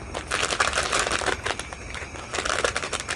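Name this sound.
plastic packet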